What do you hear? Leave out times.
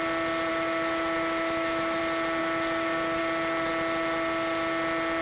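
Electric motor and propeller of a Skywalker FPV plane in cruise, a steady whine over constant hiss.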